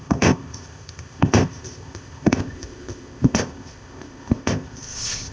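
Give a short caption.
Punch needle stabbing in and out of fabric in a running outline stitch.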